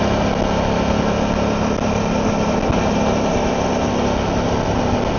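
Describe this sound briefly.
Suzuki DL650 V-Strom's V-twin engine running under way, heard from a camera mounted on the bike together with wind and road rumble.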